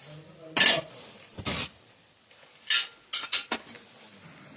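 Metal hand tools clinking and tapping against the cast clutch cover of a Hero HF Deluxe engine while it is being fitted and bolted down: a few separate sharp clinks, then a quick run of several more past the middle.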